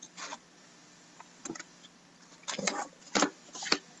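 A shrink-wrapped cardboard trading-card box handled on a wooden desk: a few short rustles and knocks as it is slid and then picked up and turned over.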